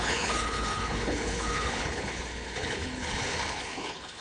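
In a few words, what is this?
backup alarm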